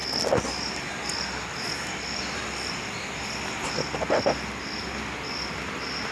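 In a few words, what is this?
insect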